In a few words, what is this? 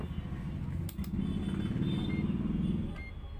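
vehicle engine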